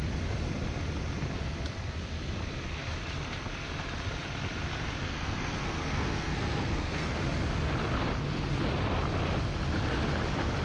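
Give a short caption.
Wind rushing over the microphone of a camera riding along on a moving bicycle: loud, steady noise, heaviest in the bass, with no break.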